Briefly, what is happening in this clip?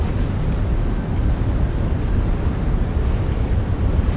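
Choppy river water washing steadily against a pier, with wind blowing on the microphone throughout.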